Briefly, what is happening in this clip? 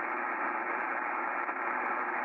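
Yaesu HF transceiver's speaker hissing with 10-meter band noise on sideband reception, cut off above voice pitch.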